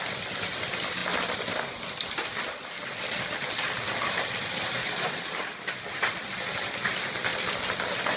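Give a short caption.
Small robot's electric drive motors whirring as its omni-directional wheels roll and rattle over a concrete floor, with small clicks.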